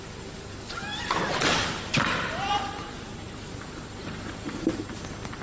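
Tennis ball bounced a few times on an indoor carpet court before a serve: sharp knocks between about a half and two and a half seconds in, mixed with short high squeaky sounds. A single dull thud comes about four and a half seconds in.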